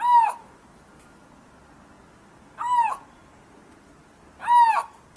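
Siberian lynx calling: three short cries, each about half a second long, rising then falling in pitch, a couple of seconds apart.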